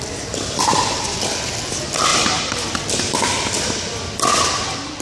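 Pickleball paddles striking a hollow plastic ball: about four sharp pocks roughly a second apart, each with a short ring.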